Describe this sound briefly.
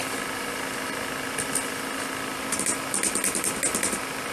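Computer keyboard keystrokes.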